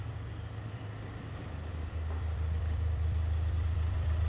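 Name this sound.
diesel engine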